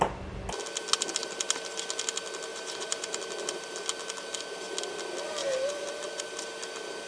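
Rapid, irregular clicking of a computer mouse selecting areas to erase, over a faint steady electrical hum.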